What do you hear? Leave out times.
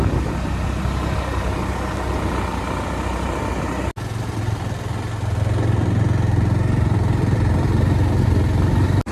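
Motorcycle running as it is ridden along a road, a loud low rumble that starts abruptly and jumps in level several times.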